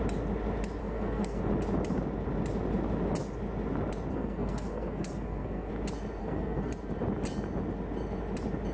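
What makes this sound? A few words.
locomotive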